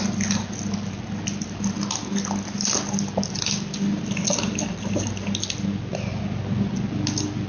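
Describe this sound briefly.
Chihuahua chewing and biting treats.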